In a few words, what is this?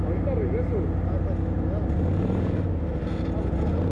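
ATV engine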